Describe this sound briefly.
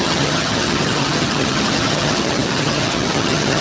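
WWII-era LVT amphibious tractor's engine running loudly and steadily while the vehicle moves through water.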